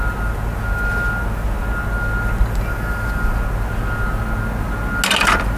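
Steady low rumble of heavy construction machinery running, with a faint whine that comes and goes. About four and a half seconds in, a brief clatter of metal on metal.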